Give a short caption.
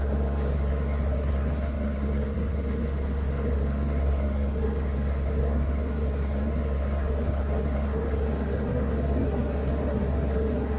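Diamond DA40 light aircraft's piston engine and propeller running steadily at constant power, heard inside the cockpit as a loud, even drone with a deep low hum.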